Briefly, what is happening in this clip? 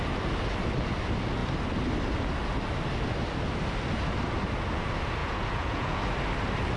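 Steady, even rush of a car driving on a wet road in the rain: tyre and road noise with wind, deepest in the low end, with no engine note standing out.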